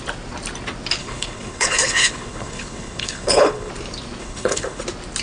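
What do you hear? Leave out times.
Chopsticks clinking and scraping against a metal pot and a ceramic bowl while noodles are served: scattered light clinks and taps.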